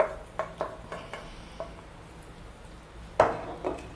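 Wooden spoon knocking against a nonstick pan while stirring a thick dal curry: a run of light knocks in the first second and a half, then a louder knock about three and a half seconds in and a smaller one just after.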